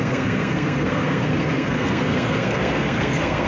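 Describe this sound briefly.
Heavy machinery at work: XCMG excavator engines running with an excavator-mounted vibratory hammer driving steel sheet piles, a steady mechanical rumble.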